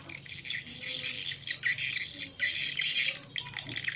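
Recorded swiftlet calls, a lure sound for drawing swiftlets to a nest house, played through small square horn tweeters on a swiftlet-house amplifier. The dense, high twittering chirps start suddenly as playback begins and continue with only brief gaps.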